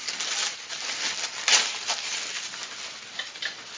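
Tissue paper rustling and crinkling as it is pulled apart and bunched up by hand, with a louder crinkle a little before halfway.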